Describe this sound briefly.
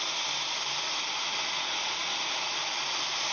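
Vacuum cleaner running steadily, a loud even rush of air through a model-railway ballast vacuum head as it sucks loose ballast off the track.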